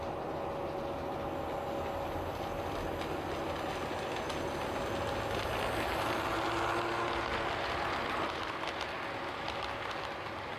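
Model train running along the layout's track, a steady rolling rumble with clicking from the wheels. It grows loudest as the locomotive and passenger cars pass close by about five and a half to six and a half seconds in, then eases off.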